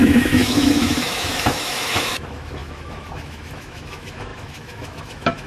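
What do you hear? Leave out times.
Kitchen tap running into a plastic basin in a stainless-steel sink as vegetables are rinsed under the stream.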